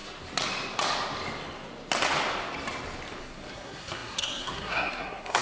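Badminton rally: sharp racket hits on the shuttlecock, four in a few seconds, each echoing in a large sports hall. Shoe soles squeak on the court floor shortly before the last hit.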